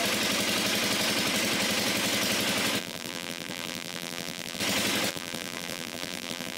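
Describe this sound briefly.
A small engine running steadily at an even, rapid idle, loud and close, with no change in speed.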